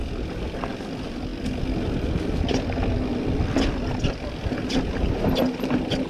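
Mountain bike riding down a rough trail: a steady rumble of wind and tyres, with scattered sharp knocks and rattles from the bike over bumps.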